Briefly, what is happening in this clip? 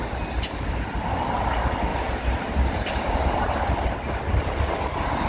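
Wind rumbling on the microphone.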